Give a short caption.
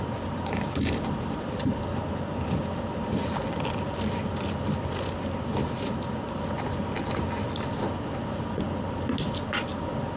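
Kittens playing on a vinyl floor: scattered small clicks, taps and scratches from their claws and paws.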